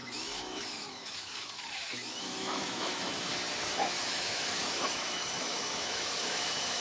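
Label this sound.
pressure washer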